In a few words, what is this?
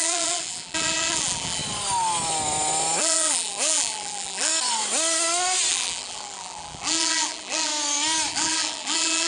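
RC nitro engine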